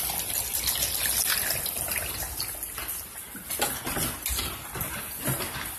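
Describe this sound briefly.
Two young dogs playing and wrestling, with scattered scuffles and knocks and an occasional dog sound.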